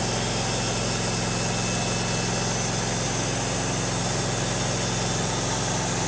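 Portable band sawmill's 15 hp engine running steadily at high speed. It fades in at the start and fades out near the end.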